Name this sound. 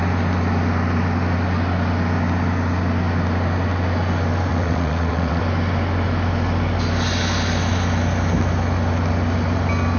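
diesel locomotive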